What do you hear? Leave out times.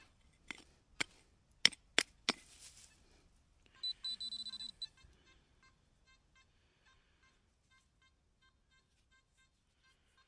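Metal detector beeping.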